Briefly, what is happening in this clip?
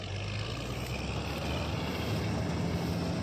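2014-model K-Rama combine harvester running steadily while harvesting paddy and unloading grain through its auger, a constant engine drone with a steady low hum.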